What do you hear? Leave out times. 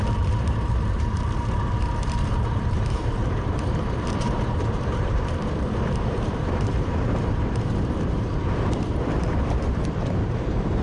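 Steady wind and road rumble recorded from a moving bicycle.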